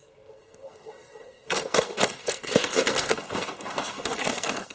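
Dry leaf litter and twigs crunching and rustling underfoot. It starts suddenly about two seconds in as a dense, irregular crackle and stays loud from then on.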